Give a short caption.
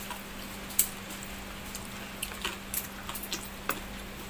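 Close-up eating sounds: chewing and small mouth smacks, with scattered light clicks as fingers work in a bowl of water-soaked rice, over a steady low hum.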